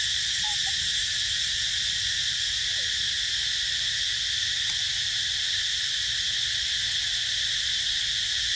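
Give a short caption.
Steady, high-pitched drone of forest insects, unbroken throughout.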